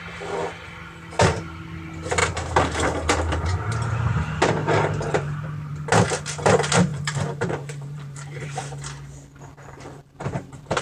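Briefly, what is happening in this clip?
Knocks and clatter of tools and cases being handled and set down in a pickup truck bed, in irregular bursts, over a steady low hum.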